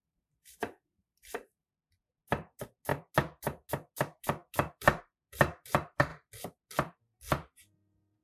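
Chef's knife chopping an onion on a plastic cutting board: two slow cuts, then a quick, even run of chops about three a second that stops shortly before the end.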